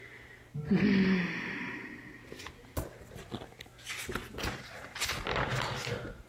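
A voiced sigh about half a second in, falling in pitch and fading out, followed by faint paper rustling and soft clicks as picture-book pages are turned.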